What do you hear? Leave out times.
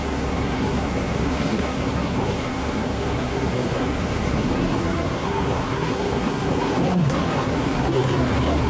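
Cabin sound of a 2010 NABI 40-foot suburban transit bus underway.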